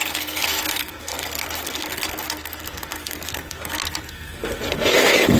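Dry shelled corn kernels pouring from a plastic jar and rattling into the metal cup of a grain moisture tester. The pouring thins to a few scattered clicks, then a louder clatter of kernels comes about four and a half seconds in.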